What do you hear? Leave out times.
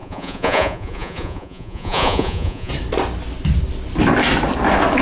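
Plastic clicks and small knocks of hands working the underside of a 1:14 scale remote-control toy car.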